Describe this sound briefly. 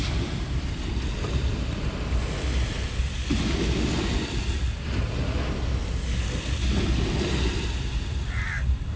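Surf washing onto a sandy beach, swelling and easing, with wind rumbling on the microphone.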